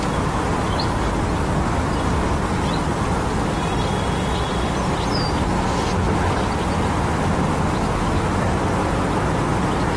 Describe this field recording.
In the backyard on an early spring morning. The cold lush wind and the sound of seagulls. soundmap international: social ambiences, topographic field recordings